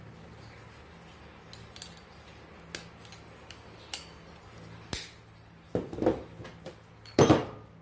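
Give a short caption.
Metal electric-fan motor parts and a screwdriver clinking and knocking as they are handled on a workbench. Scattered sharp clicks.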